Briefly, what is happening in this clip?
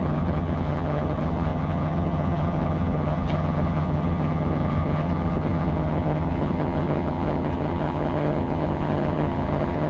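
Honda FourTrax Foreman ATV's single-cylinder engine running steadily at cruising speed, its note drifting only slightly up and down, with tyre and wind noise underneath.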